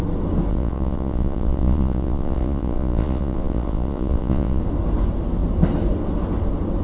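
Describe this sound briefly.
KiHa 40 1700-series diesel railcar running along the line, heard from inside the car: a steady diesel engine drone under the rumble of wheels on rail, with a few scattered clicks.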